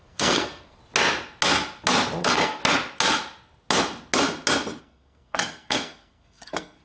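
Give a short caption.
Claw hammer striking an electrical box to drive it into a tight hole in a wooden board.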